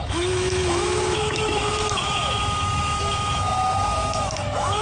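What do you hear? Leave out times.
Small electric motors of a remote-control toy excavator whining as it drives on its tracks and swings its arm. The whine starts and stops several times, sagging in pitch each time a movement ends.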